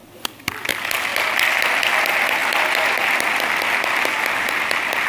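Audience applause that sets in after a short hush about half a second in, with sharp single claps close to the microphone standing out over the steady clapping of the crowd.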